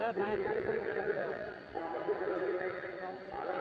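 Men's voices talking and calling out at a village football match, spectators and commentary. About halfway through there is a steady held tone lasting a second or so.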